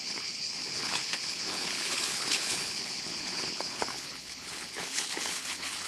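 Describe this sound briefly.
Dry leaves, almond husks and a woven plastic tarp rustling and crinkling as fallen almonds are gathered by hand, with a few sharp clicks. A steady high-pitched insect drone runs underneath.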